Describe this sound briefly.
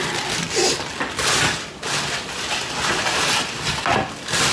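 Crinkling and rustling of a clear plastic bag being handled as a paper plate is pulled out of it.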